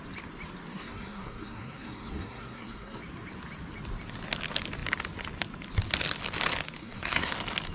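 A steady high-pitched insect drone over a faint outdoor background. From about four and a half seconds in, bursts of crackling and rustling as people walk through the tall shoreline grass.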